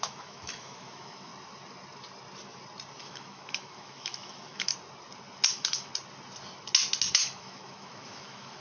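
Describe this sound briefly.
Irregular sharp ticks and clicks from a homemade jet engine at rest.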